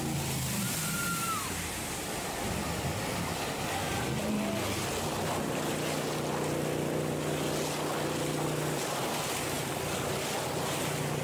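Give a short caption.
Jet boat engine running as the boat speeds past and spins out.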